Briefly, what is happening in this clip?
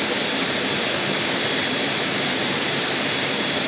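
Steady, even rushing of a shallow rocky stream, with no distinct events.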